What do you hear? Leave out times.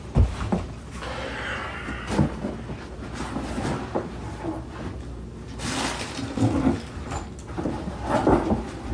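Scattered knocks, bumps and rustling of someone rummaging through and handling things in a small room, as if fetching a pair of shoes.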